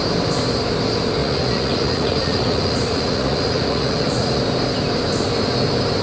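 Insects calling: a steady high trill with a separate short chirp repeating about once a second, over a faint outdoor background hiss.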